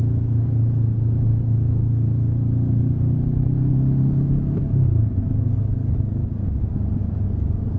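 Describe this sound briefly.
Honda CB500X's parallel-twin engine running steadily as the motorcycle is ridden at low speed.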